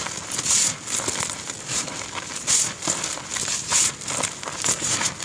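Hands squeezing and pressing into a heap of crumbled gym chalk powder, crushing it with soft crunches at an uneven pace, about one every half second.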